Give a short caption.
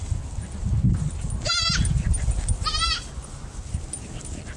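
Goat kids bleating again and again, about a dozen quavering calls.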